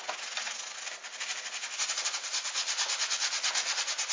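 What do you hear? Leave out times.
Wire brush scrubbing a soapy, foam-covered metal model-car base plate, in rapid back-and-forth scratchy strokes.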